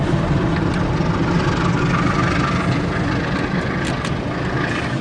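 Freight train rolling past a level crossing, heard from inside a car: steady running noise of the locomotives and then the tank wagons going by, with a couple of faint clicks about four seconds in.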